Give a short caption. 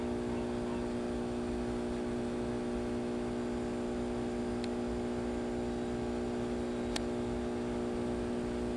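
A steady machine hum at one unchanging pitch.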